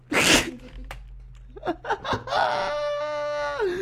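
A person's voice: a sudden loud, sneeze-like burst of breath about half a second in, then a few short vocal sounds and one long held vocal sound at a steady pitch that drops at its end.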